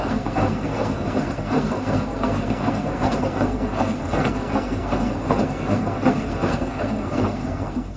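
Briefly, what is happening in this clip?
Beko bPRO500 washing machine turning its drum during a calibration cycle.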